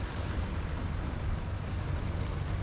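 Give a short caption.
Long-tail boat engine running steadily at speed, with water rushing past the hull.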